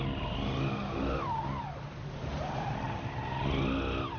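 ATV engine revving up and easing off twice, with a whine that rises and falls in pitch each time.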